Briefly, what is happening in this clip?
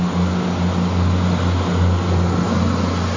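Pacer diesel railbus passing close by: its diesel engine drones loudly.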